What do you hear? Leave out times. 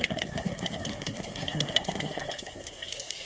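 Scuba diver breathing through a regulator underwater.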